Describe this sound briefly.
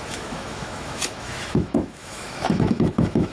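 Cling stamp on a clear acrylic block tapped against an ink pad to ink it up: a few separate knocks.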